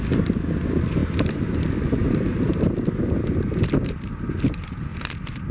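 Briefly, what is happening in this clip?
Riding noise from a bicycle on a concrete trail: a rough, fluctuating rumble of wind on the microphone and tyre noise, with scattered clicks and rattles.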